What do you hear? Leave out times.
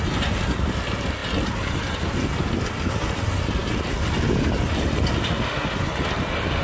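Kubota tractor's diesel engine running steadily, as when pulling a plow.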